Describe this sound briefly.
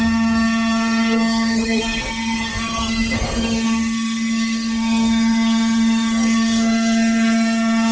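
Large hanging metal gong humming: one steady, loud drone with many overtones that neither fades nor changes pitch.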